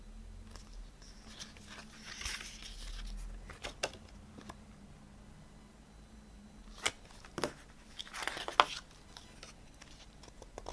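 Glossy paper pages of a CD booklet being turned and handled: soft rustling with several sharp paper snaps, the loudest a little past the middle.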